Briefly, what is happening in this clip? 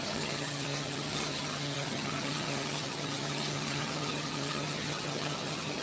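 Class 42 Warship diesel-hydraulic locomotive D821 under power: a steady low engine drone, with a high whine rising slowly in pitch as it gains speed.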